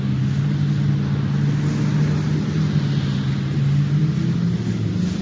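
A vehicle engine running with a steady low hum that fades out about five seconds in.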